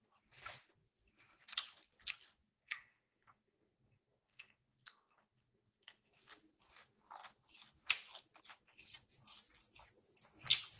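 Irregular crisp crunches and clicks close to the microphone, short and scattered with gaps between them, the loudest a little before the middle and again near the end.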